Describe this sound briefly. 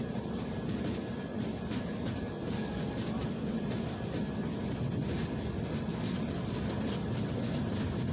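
Passenger train running at speed, heard from beside the moving coach: a steady rumble of wheels on rail with irregular clicks as the wheels pass over rail joints.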